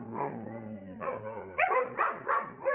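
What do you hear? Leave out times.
Huskies howling and yipping together.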